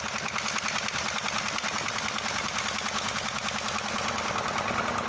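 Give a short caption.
Tubewell pump's belt-driven stationary flywheel engine running steadily with a fast, even beat. Water gushes from the outlet pipe into the tank.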